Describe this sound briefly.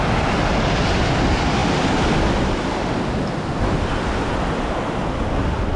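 Ocean surf washing in, with wind buffeting the microphone in a heavy, fluttering rumble.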